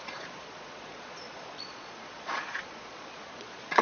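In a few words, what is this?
footsteps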